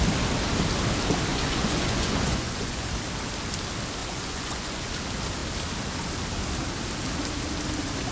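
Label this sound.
rain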